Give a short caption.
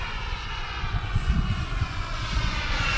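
Xicoy X-45 model gas turbine of an RC jet running in flight, a steady whine and hiss from the airborne model.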